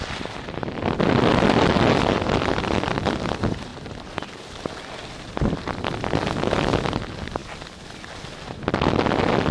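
Skis scraping and hissing over packed snow through turns, the noise swelling three times as the edges bite.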